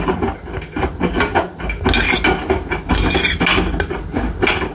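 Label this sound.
washing machine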